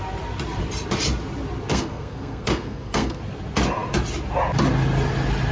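A large knife chopping through a crisp grilled toast sandwich, the blade knocking sharply on a stainless steel counter: about nine separate knocks at uneven intervals. A steady low hum joins about five seconds in.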